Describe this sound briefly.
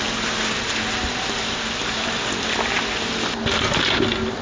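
Blue crabs and other seafood clattering into a large metal wok, the shells knocking against the metal.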